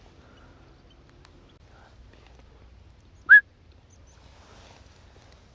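A single short, sharp, rising whistled chirp about three seconds in, much louder than the faint steady background around it.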